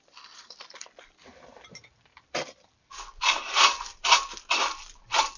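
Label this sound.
drill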